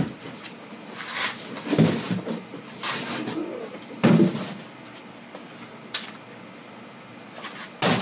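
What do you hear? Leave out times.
Gladius short sword chopping into heavy corrugated cardboard: about ten sharp whacks at irregular intervals, a few of them in quick pairs, over a steady high hiss of insects.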